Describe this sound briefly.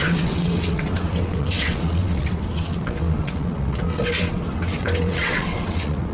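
Bare hand mixing and squeezing shredded boiled mutton with dry spice powders in a metal bowl: soft, irregular rustling and squishing.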